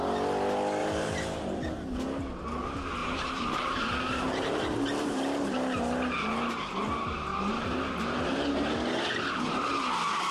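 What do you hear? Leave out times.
Chevrolet Corvette V8 doing a smoky burnout: the engine revs up and down again and again while the spinning rear tyres squeal and scrub on the pavement.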